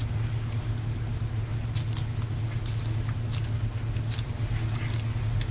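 Small plastic zip-lock bags of diamond-painting resin drills rustling and crinkling in short, scattered strokes as they are handled and set down, the drills shifting inside. Underneath runs a steady low hum.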